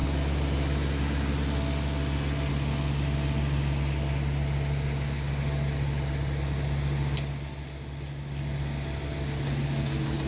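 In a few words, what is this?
excavator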